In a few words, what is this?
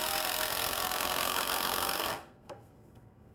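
impact driver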